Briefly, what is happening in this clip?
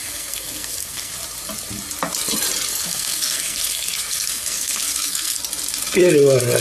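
Grated-potato rösti sizzling as it fries in vegetable oil in a nonstick frying pan: a steady hiss that swells louder a few times.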